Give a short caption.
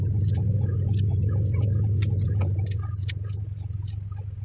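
Garlic cloves being peeled by hand with a small knife over a wooden chopping board: dry papery skins crackling and the blade clicking in quick irregular ticks.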